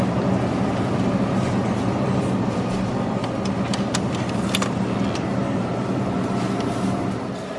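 Steady low hum and noise of a supermarket produce section, with a few faint clicks as a plastic clamshell of basil is taken off its hanging peg around the middle.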